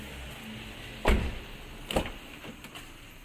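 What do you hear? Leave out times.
Clunks and knocks of a car's door and interior trim being handled.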